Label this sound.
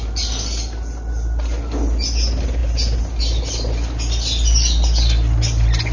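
budgerigar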